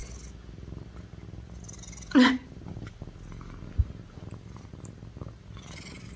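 Lynx point Siamese cat purring steadily and low while being brushed. A short, loud sound cuts in about two seconds in, and a soft thump comes about a second later.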